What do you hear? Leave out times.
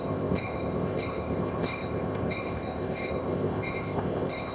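Diesel locomotive train running steadily.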